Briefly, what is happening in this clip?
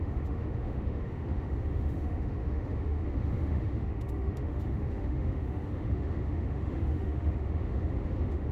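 A 2021 DAF CF 480 6x2 truck driving at steady speed: an even low engine drone mixed with road noise, with no gear changes or other distinct events.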